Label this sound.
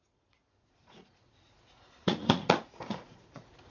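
hammer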